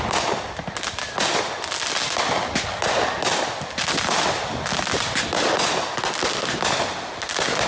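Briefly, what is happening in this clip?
Consumer fireworks going off in quick, irregular succession: many sharp bangs and crackles overlapping, each with an echoing tail.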